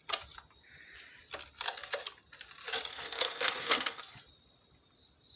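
Wet fish being handled and shifted about in a metal basin: a few clicks and knocks, then a stretch of rustling and crinkling as the fish and the plastic under them are moved. Crickets chirp steadily in the background, pulsing near the end.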